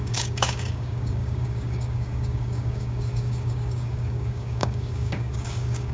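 A few faint clicks and taps from handling a marker, tape measure and small wooden block: a quick pair about half a second in and a few more near the end, over a steady low hum.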